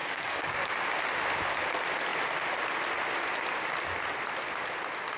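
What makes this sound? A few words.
applause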